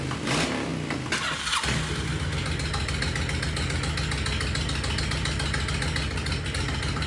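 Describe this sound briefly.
Honda VTX1300 V-twin engine running after a carburetor clean-out and intake clamp fix.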